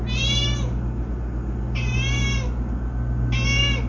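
Tabby cat meowing three times in short, high-pitched calls, begging for food.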